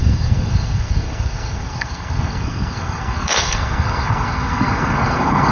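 A single shot from an Umarex M1A1 Thompson-style CO2 BB gun fired on semi-auto: one sharp pop about three seconds in, followed a moment later by a fainter click.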